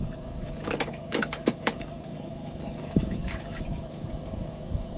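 Several sharp clicks and taps, most of them between one and two seconds in, over a steady low hum.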